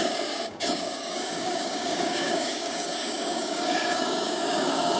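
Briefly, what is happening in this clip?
Hose-fed gas torch hissing as it blows flame into an Audi A3 8L intake manifold to burn out carbon deposits.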